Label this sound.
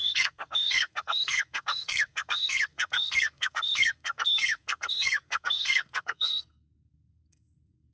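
grey francolin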